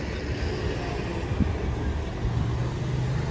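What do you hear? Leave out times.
Street traffic passing.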